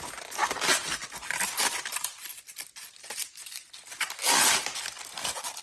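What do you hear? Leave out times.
Crisp leaves of a raw young cabbage being peeled off the head by hand: irregular tearing and crinkling.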